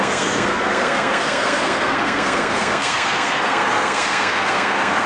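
Ice hockey game sound in an ice hall: a steady rush of noise from skates and the hall, with a few scattered sharp knocks from sticks and puck, over a low steady hum.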